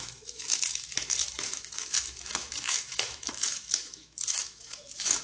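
White foam packing wrap crinkling and crackling as hands unroll and handle it around a small parcel, in dense, irregular crackles.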